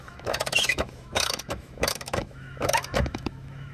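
Ratchet socket wrench clicking in four short bursts about a second apart as a bolt on an aluminium awning arm is wound tight.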